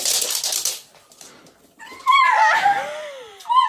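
A short clattering rustle, then a small dachshund whining and yelping in high cries that glide downward, with a second, shorter cry near the end. The dog is crying at its own reflection in a mirror.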